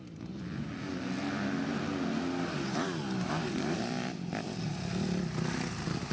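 Two motocross dirt bikes' engines revving hard, their pitch climbing and dropping again and again as the riders accelerate and shift through gears.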